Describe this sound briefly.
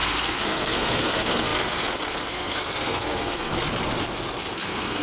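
Automatic vial labeling machine running: a steady mechanical noise with a constant high whine, and small glass vials clicking and rattling along the roller conveyor.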